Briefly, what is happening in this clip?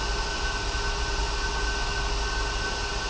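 Pneumatic vacuum brake bleeder running on compressed air: a steady hiss with a high whistle, drawing old brake fluid out through the opened bleeder valve on a motorcycle's front brake caliper.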